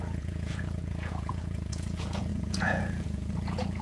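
Steady low hum of a 50 hp outboard motor idling, with a few faint splashes of water near the boat.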